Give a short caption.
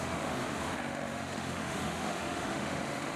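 A pack of quarter midget race cars with Briggs & Stratton Animal single-cylinder four-stroke engines, running hard around a small oval. The engines blend into a loud, continuous buzzing drone whose pitch wavers as the cars lap.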